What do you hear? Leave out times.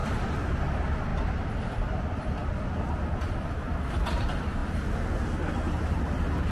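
Road traffic: cars and trucks running past with a steady low rumble.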